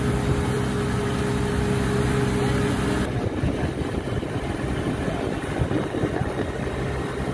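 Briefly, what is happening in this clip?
A fishing boat's engine running with a steady hum.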